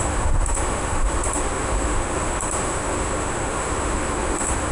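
Computer mouse clicking five times at uneven gaps, each click a quick press-and-release pair, over a faint steady hum. There is a dull low thump about half a second in.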